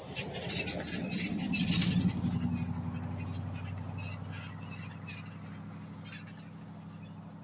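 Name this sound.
pickup truck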